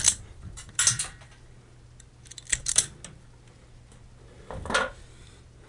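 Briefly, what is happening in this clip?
Self-adjusting wire stripper snapping shut on a red wire, cutting it and stripping the insulation: sharp metallic clicks, mostly in close pairs, a few times over.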